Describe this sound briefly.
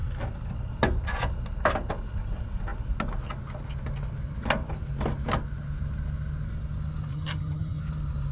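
A steady low machine hum with many scattered clicks and knocks of handling.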